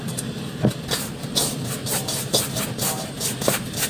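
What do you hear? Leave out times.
A hand mixing and squeezing wet bread dough in a stainless steel bowl: a long run of short, sticky crackles and rustles.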